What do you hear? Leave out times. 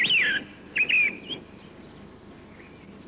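A songbird singing short, clear phrases with pauses between them.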